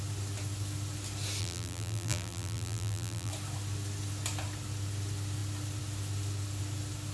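Stovetop cooking sizzle with a steady low hum underneath, and a few sharp clicks of a spoon against the pot, about 1.5, 2.5 and 4.5 seconds in, as boiling macaroni is stirred.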